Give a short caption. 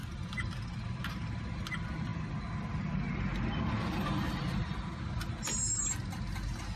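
A car idling, a steady low rumble heard from inside the cabin. Scattered light clicks and some rustling come from handling a dash camera, its cable and a plastic bag of parts.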